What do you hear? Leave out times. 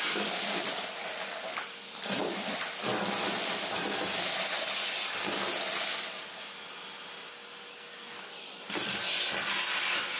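Vacuum cleaner sucking up paper confetti and small bits through a bare metal wand: a rush of air full of crunchy crackling and rattling as the pieces hit the tube.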